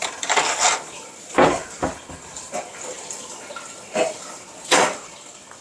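Kitchen utensils clattering and knocking on a work surface. There is a short rattle at the start, then a few separate sharp knocks, the loudest about four and a half seconds in.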